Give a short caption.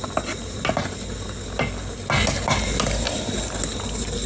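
Kitchen sounds: scattered knocks, clinks and short scrapes of utensils against pots and dishes over a low steady hiss.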